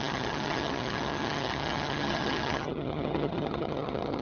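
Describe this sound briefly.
Surf breaking.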